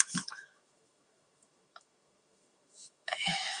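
Mostly silence, broken by a few faint clicks in the first half-second and one tiny tick about two seconds in; a soft voice sound begins near the end.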